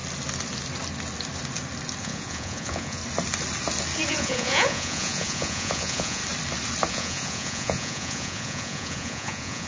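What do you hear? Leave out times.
Chopped onions, green chillies and cumin seeds sizzling in hot oil in a metal pan while a spatula stirs them, with a few light clicks of the spatula on the pan.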